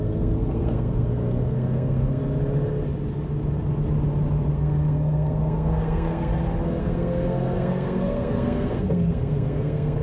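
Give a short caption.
Porsche 944 Turbo's turbocharged 2.5-litre four-cylinder engine heard from inside the cabin at racing speed. It revs up through the gears, with the pitch dropping sharply at each upshift.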